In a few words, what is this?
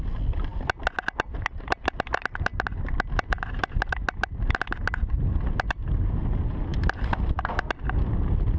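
mountain bike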